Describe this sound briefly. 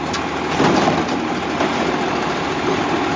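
Heil Python automated side-loader garbage truck working a stop: its diesel engine runs and revs while the hydraulic arm grabs, lifts and dumps a recycling cart. Repeated sharp clanks and bangs, short high squeaks, and air brake hisses.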